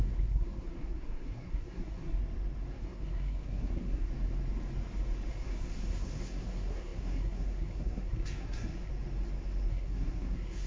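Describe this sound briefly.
Steady low road and engine rumble of a Mazda 3 driving in traffic.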